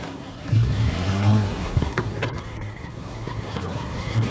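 A 4x4's engine revving under load about a second in, then running steadily, while towing a stuck SUV out of deep snow on a strap.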